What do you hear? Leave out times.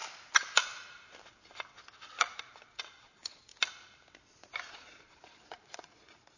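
Irregular clicks, knocks and rustles of plastic kayak rudder pedals being fitted onto a tubular foot brace bar and their elastic return lines hooked on.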